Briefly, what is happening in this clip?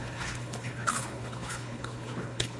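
A person eating close to the microphone: a few scattered crunchy bites and mouth clicks over a steady low hum.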